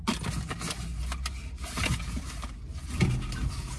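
Rummaging through a bag of drugstore purchases: packaging rustling, with irregular small clicks and knocks as items are handled.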